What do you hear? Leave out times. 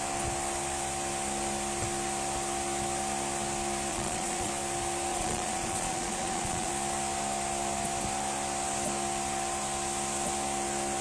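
Steady hum made of a few fixed tones over an even hiss, typical of a fan or air conditioner in a small room.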